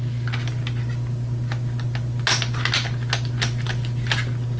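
Small plastic cube-shaped pieces of a Giiker Smart Four board game clicking and knocking in their storage tray as fingers work to pry the first piece loose, with two louder clacks close together about two to two and a half seconds in. A steady low hum runs underneath.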